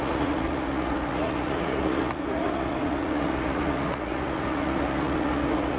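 Steady, loud machinery drone with a constant low hum, and a few faint clicks and knocks.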